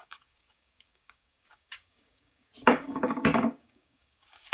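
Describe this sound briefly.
Small scissors snipping and clicking through the soft, leathery shell of a ball python egg, a scattered run of faint light clicks.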